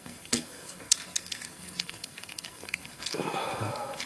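Scattered light clicks and taps of a plastic Transformers Dark of the Moon Megatron action figure as its parts are moved and pressed into place.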